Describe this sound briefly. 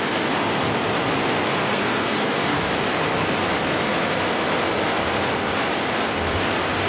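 Steady, even rushing noise with no breaks or changes.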